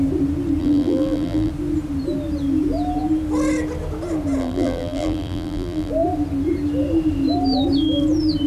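Greater prairie-chickens booming in courtship display on a lek: a steady low hooting hum from overlapping males, with shorter rising and falling whoops and cackles over it. A few high chirps come near the end.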